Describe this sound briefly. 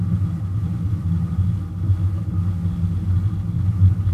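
Engine of a ridable miniature-railway locomotive running steadily under way, heard close up from on top of its hood.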